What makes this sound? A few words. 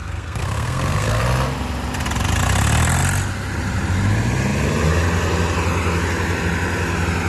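tractor engine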